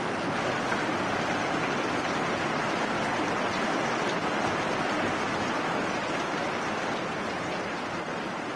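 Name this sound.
rain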